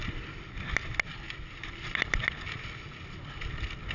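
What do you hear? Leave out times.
Mountain bike running fast down a dirt trail, heard from a camera mounted on the handlebars: a steady rumble of tyres on dirt and wind. Sharp, irregular clacks and rattles come from the bike as it goes over bumps, some in quick clusters.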